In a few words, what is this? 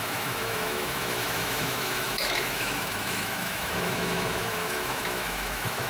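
stepper motor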